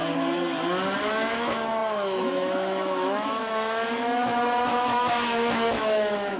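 Motorcycle engine held at high revs with its rear tyre spinning and squealing in a smoky burnout, the pitch wavering up and down as the throttle and wheelspin vary.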